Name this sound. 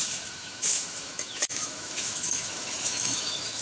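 digging tool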